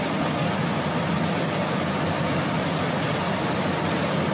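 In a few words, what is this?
water jet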